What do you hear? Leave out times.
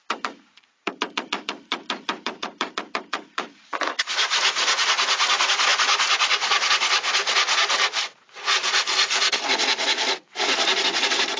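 A hand tool worked against pine boards: runs of fast, even rasping strokes with short pauses between them.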